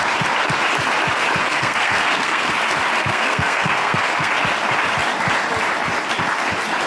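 Audience applauding, a dense steady patter of many hands clapping that eases slightly near the end.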